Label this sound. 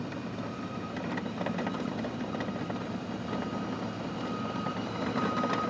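reversing alarm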